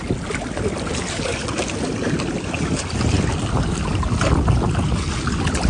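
Wind and sea water around a small fishing boat: a steady rushing noise with a gusty low rumble that grows stronger about halfway through, and a few faint knocks.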